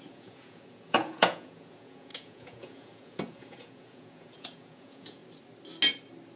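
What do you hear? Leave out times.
Light metal clinks, taps and a couple of short scrapes from a metal cooking pot, its lid, a wire pot stand and a small aluminium-can alcohol stove being handled and set down on a table.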